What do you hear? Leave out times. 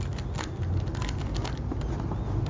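Plastic Rubik's cube being twisted in the hands: a fast, irregular run of clicks and clacks as its layers turn, over a low rumble.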